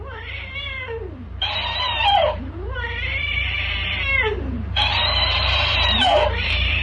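A cat yowling in long drawn-out meows that rise and fall, answered each time by a talking-hamster plush toy that plays the yowl back at a higher pitch. The two take turns twice.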